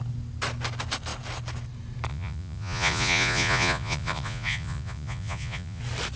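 Light scraping, rustling and clicking of twine and twigs being handled as sticks are lashed together, with a denser spell of scraping a little past the middle, over a steady low hum.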